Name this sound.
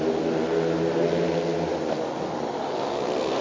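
speedway motorcycle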